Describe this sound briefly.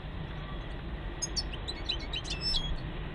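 European goldfinches calling.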